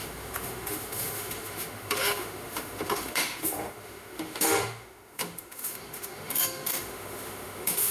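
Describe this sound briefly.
Buttered bread slices frying on a nonstick tawa, with a steady light sizzle. A spatula taps and scrapes against the pan at irregular moments as the slices are pressed and turned.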